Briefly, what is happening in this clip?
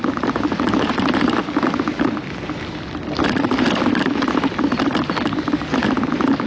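Rain pattering as a dense crackle of fine drops, coming in uneven bursts over a steady background hiss.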